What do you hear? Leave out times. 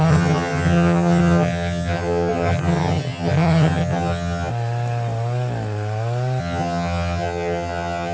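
Two-stroke chainsaw engine being started again, its pitch rising as it catches. It runs at speed in spells and cuts out a few times.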